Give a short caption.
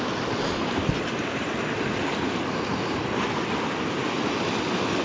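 River rapid rushing steadily around a pontoon boat as it runs whitewater, with some wind on the microphone.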